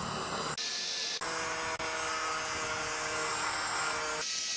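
Electric angle grinder running with its disc pressed against a rusty steel bar, grinding the rust off: a steady motor whine over a gritty hiss. The sound breaks off abruptly a few times and comes back at a slightly different pitch.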